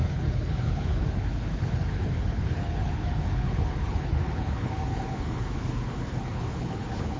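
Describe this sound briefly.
Cabin noise of an MRT Yellow Line rubber-tyred monorail train running, heard from inside the car: a steady low rumble with a faint whine that slowly rises in pitch.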